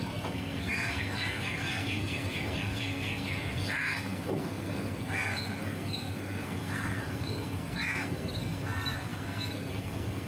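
Short bird calls repeating every second or so, about seven in all, over a faint steady hum.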